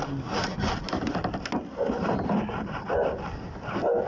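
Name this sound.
dog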